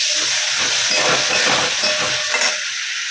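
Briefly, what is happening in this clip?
Chopped tomatoes frying in mustard oil in a metal kadai with a steady sizzle.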